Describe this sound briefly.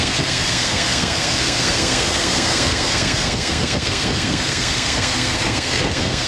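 Harvest machinery engines running steadily in a soybean field, a steady engine drone under heavy rumbling noise.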